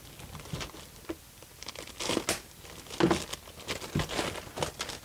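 A clear plastic bag crinkling and rustling in irregular bursts as hands unwrap a cordless angle grinder from it, with a few sharper crackles.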